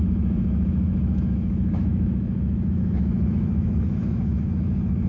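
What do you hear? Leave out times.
Diesel-electric locomotive engine running with a loud, steady low drone while the locomotive rolls slowly along the track.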